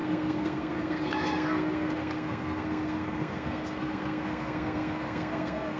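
A single short mewing animal call about a second in, over a steady low hum.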